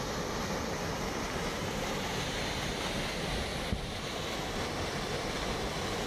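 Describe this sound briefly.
Steady rush of water from a small waterfall pouring over rock ledges into a pool, with wind on the microphone and a few short knocks.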